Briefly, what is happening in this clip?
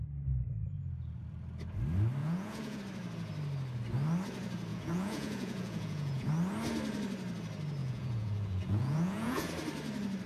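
A Subaru BRZ's flat-four, through a Greddy Evolution GT exhaust, falls back from a rev and settles to idle.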